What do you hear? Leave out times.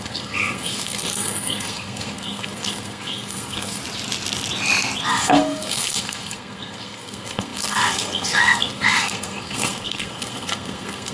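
Hands peeling and pulling at the skin and fibres of a ripe palmyra palm fruit: scattered soft clicks and rustles.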